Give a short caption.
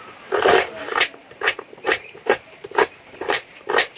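Knife cutting through a red onion on a wooden chopping board: a few slower slicing strokes.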